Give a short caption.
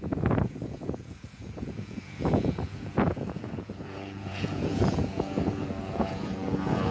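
Britten-Norman Islander twin-engine propeller plane climbing out after takeoff and passing overhead.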